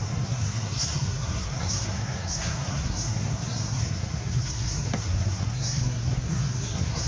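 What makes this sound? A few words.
animal chirp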